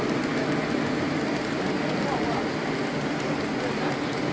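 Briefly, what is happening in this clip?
Three-rail O gauge model train rolling past on the layout.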